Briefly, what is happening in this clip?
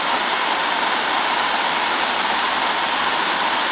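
Hand-held gas torch burning with a steady hiss, its flame heating an old steel brake-line fitting toward red heat.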